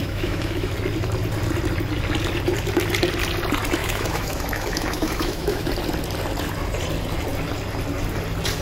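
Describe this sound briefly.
Water trickling and pouring steadily in a swimming pool.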